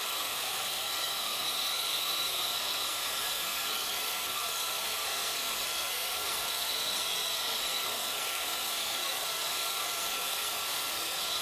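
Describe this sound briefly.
CNC router spindle running at speed, its bull-nose bit milling a foam block.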